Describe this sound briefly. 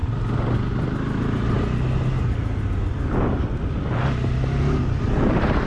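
Yamaha FZ25's single-cylinder engine running steadily as the motorcycle rides along the road.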